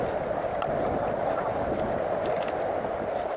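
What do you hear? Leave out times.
Fast river current rushing steadily past, with a few light knocks.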